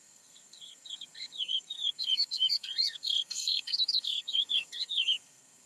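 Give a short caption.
Caged picolet (chestnut-bellied seed finch) singing one fast phrase of warbled whistled notes sweeping up and down.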